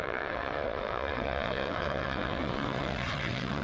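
Loud, steady aircraft engine noise that deepens in the second half.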